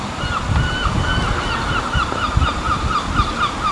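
A bird calling a rapid run of short repeated notes, about four a second, falling a little in pitch toward the end, over a low rumble.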